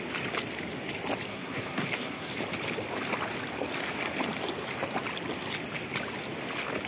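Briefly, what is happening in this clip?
Steady rush of flowing river water.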